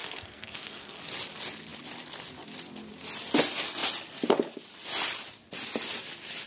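A plastic bag crinkling and rustling as a bunch of petai pods is handled in it, with a couple of sharper knocks about halfway through.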